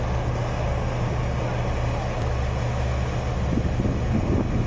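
Diesel engine of a Komatsu crawler pipelayer running steadily, a low rumble, while it holds a steel bridge girder on its side boom.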